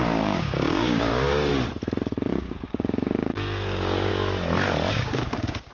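Off-road dirt bike engine revving hard, the revs rising and falling, with a stretch of rapid stuttering throttle in the middle. It stops shortly before the end.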